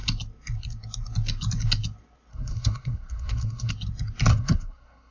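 Computer keyboard being typed on: quick runs of keystrokes with two short pauses, tailing off near the end.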